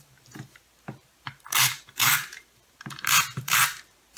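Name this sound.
tape runner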